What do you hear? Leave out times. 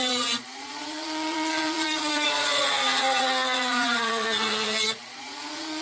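Handheld rotary tool with a cut-off wheel whining at high speed as it cuts away the broken plastic hinge tab on a turntable's clear plastic dust cover. The whine dips in pitch and loudness and climbs back several times.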